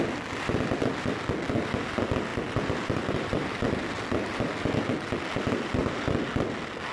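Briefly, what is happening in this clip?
Consumer firework batteries, Riakeo Glück und Seligkeit 1 and Tsunami 1 with Zena crackling shape boxes, firing a finale barrage: a dense, rapid stream of bangs with crackling between them.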